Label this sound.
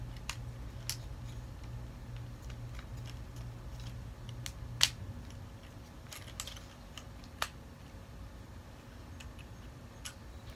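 action figure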